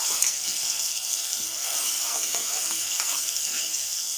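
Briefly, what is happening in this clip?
Vegetables frying in oil in an aluminium pressure cooker, sizzling while a wet green paste of mint, coriander, green chilli and ginger-garlic is stirred in with a steel ladle, with scrapes and knocks of the ladle on the pot.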